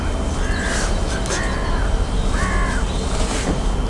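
Three short, harsh bird calls, each rising and falling in pitch, about a second apart, over a low steady hum.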